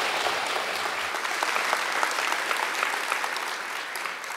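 Audience applauding: many hands clapping together, tapering off and dying away near the end.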